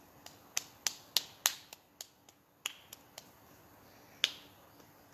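Open hand patting and slapping a bare upper arm in a self-massage tapping exercise: a quick run of sharp skin smacks, about three a second, then a few more spaced out, the loudest one about four seconds in.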